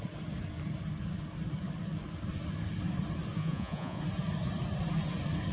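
Airbus A320's twin jet engines at takeoff power as the airliner rolls down the runway: a steady deep rumble with a hiss over it, growing slightly louder.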